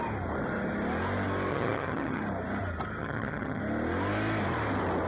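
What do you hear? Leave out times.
Can-Am Outlander XMR 650 ATV engine revving up and down again and again under throttle as it is ridden through snow.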